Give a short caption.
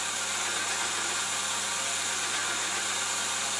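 Small electric motors of a Faller model container-terminal gantry crane whining as it travels and hoists.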